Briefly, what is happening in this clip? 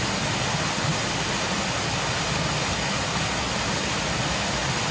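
Mountain waterfall rushing down a rocky gully, a steady roar of water.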